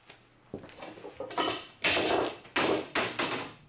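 A series of loud, irregular knocks and crashes, about five in four seconds: something being slammed down hard against the floor again and again.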